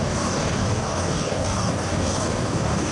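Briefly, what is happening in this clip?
A vehicle engine running steadily, a low even hum under a rushing noise.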